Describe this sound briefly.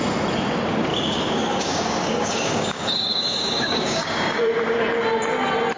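Basketball game sounds in an echoing gym: the ball bouncing on the court and short, high squeaks scattered throughout.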